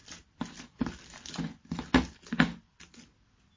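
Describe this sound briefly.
Hands kneading and squeezing sticky foam slime, a continuous run of wet crackles, squelches and small pops as it is pressed and pulled apart.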